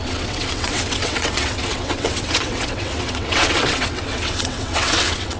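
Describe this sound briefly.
Newspaper packing and aluminium foil being pulled off a potted plant by hand: irregular crinkling and rustling with occasional sharp crackles, over a faint steady low hum.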